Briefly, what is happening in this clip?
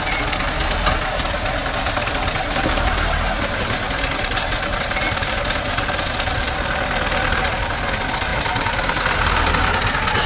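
Small Hoa Mai dump truck's diesel engine running while its hydraulic hoist tips the bed and dumps a load of soil.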